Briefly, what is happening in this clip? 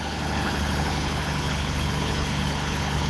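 Dump truck engine running at raised speed to drive the hydraulic hoist as the dump bed tips up: a steady drone.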